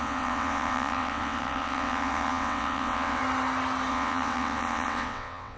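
Corded electric heat gun running steadily, a fan rush with a steady hum, blowing on a badge to soften its adhesive. It is switched off about five seconds in: the hum dips in pitch as the fan winds down, followed by a couple of light clicks.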